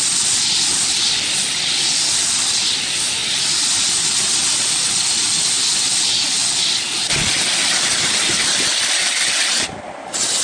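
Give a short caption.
Sandpaper held by hand against a large red hardwood turning spinning on a wood lathe, giving a steady hissing rasp with a few brief breaks.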